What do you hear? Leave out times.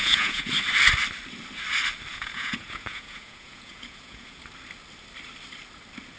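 Dog sled runners hissing and scraping over packed snow.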